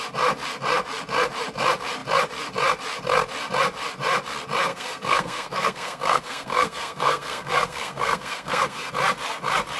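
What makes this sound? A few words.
saw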